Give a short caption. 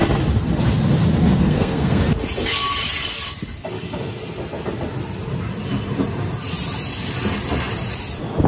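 Passenger train coaches running along the track, heard from an open doorway: a continuous low rumble of wheels on rails, with a high-pitched noise that comes and goes several times.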